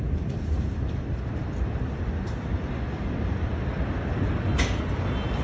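Dense, steady low rumble of a large explosion's aftermath buffeting a phone microphone, with a few sharp cracks, the loudest about four and a half seconds in.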